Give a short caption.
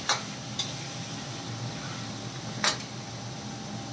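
Raw chicken pieces sizzling and frying in hot ghee in a steel karahi.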